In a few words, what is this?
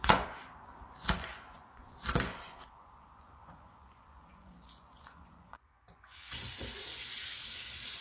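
water tap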